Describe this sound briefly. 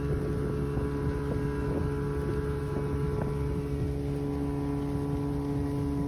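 Motorboat engine running steadily at speed, with wind rushing over the microphone.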